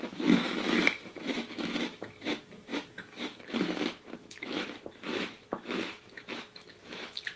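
Two people biting into and chewing crunchy Lala fish crackers: a run of crisp crunches about twice a second, thinning out and getting quieter near the end as the crackers break down.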